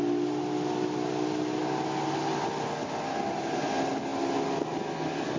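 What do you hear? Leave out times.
Mercury OptiMax Pro two-stroke outboard motor running at planing speed, a steady engine drone over a rush of wind and water.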